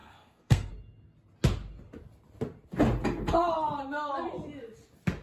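A rubber basketball hits hard surfaces in a small room with three sharp thuds: one a little under half a second in, one about a second later, and one near the end. Between the second and third thuds a voice calls out for over a second.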